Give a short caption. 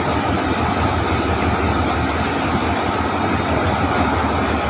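Hitachi diesel-electric locomotive idling, a steady low engine hum.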